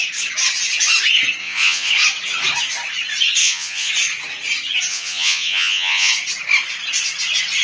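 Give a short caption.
Many parrots chattering and chirping together in a dense, high-pitched din.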